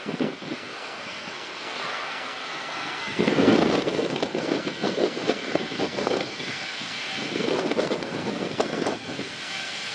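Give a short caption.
Boeing 787-8's Rolls-Royce Trent 1000 turbofans at takeoff thrust as the airliner makes its takeoff roll.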